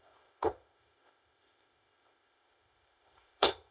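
Two 23-gram Gary Anderson Phase 4 steel-tip darts thudding into a bristle dartboard, about three seconds apart, the second a little louder.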